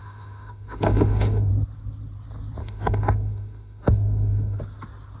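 Supercharged 6.2-litre LT4 V8 of a 2017 Cadillac CTS-V idling, a steady low hum heard from inside the cabin. Over it come a few short rustling and clunking noises and one sharp click a little over three and a half seconds in.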